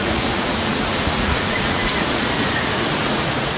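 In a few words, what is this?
scissors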